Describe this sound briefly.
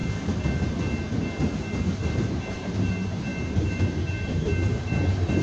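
Freight train rolling past: a steady low rumble and clatter of wagon wheels on the rails.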